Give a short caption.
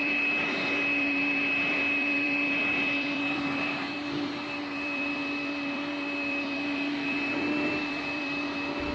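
Vacuum cleaner running steadily, its wand nozzle being drawn over a cat's fur, with a steady whine over the rush of suction.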